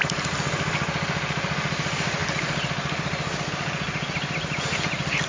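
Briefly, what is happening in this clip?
A small engine running steadily with a faint, low, even throb, with a few faint clicks over it.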